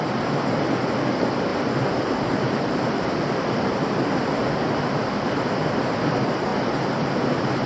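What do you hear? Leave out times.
Mountain river running over a rocky bed and small rapids: a steady rushing of water.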